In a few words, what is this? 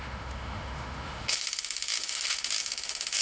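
sprinkler, dog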